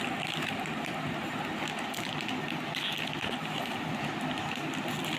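Plastic biscuit wrapper crinkling and crackling as it is handled, in scattered sharp clicks over a steady background hiss.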